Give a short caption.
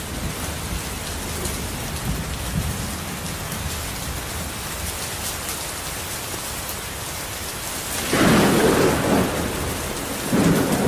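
Steady rain with thunder.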